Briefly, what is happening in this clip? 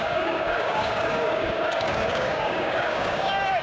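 A basketball dribbled on a hardwood court during live play, over a steady murmur of arena crowd and voices.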